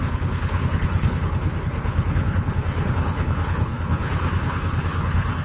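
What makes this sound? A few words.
motorcycle engine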